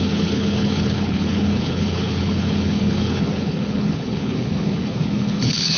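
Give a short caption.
A 4-axis gantry welding robot humming steadily as its torch travels between welds.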